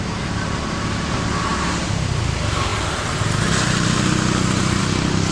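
A motor vehicle engine running steadily with a low hum, growing louder from about three seconds in.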